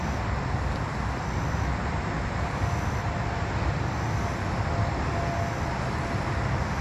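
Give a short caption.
Steady rush-hour road traffic noise, a constant low rumble.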